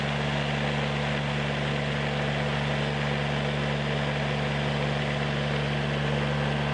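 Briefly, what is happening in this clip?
Cummins Onan 7.5MDKBJ marine diesel generator starting.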